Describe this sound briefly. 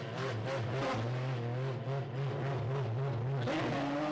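Racing car engines in a pit lane: an engine runs loud and unsteady at low revs.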